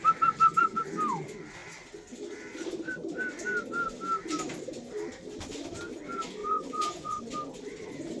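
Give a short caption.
Lakha fancy pigeons cooing continuously, a low throaty rolling coo from several birds at once.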